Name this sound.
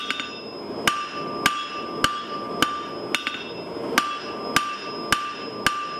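hammer on anvil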